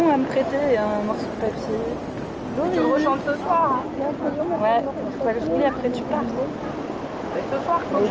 Brazil, Bahia, Ilha de Itaparica - Une brésilienne et cinq françaises sur l'île d'Itaparica.
Mercredi (Quarta-feira de cinzas), après-midi, bikini babes chant sur la plage.
- Loteamento Parque Ens do Sol, Bahia, Brazil